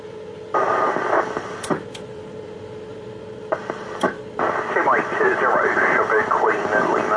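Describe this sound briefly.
Amateur FM radio reception of the International Space Station's onboard FM repeater during a pile-up: several stations' voices come through over one another, thin and too garbled to follow, with hiss.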